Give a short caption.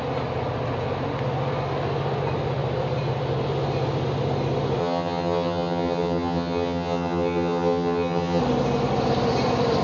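Diesel locomotive approaching, its engine drone growing steadily louder.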